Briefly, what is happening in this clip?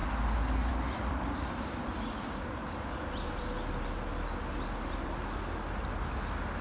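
Mountain stream water trickling steadily.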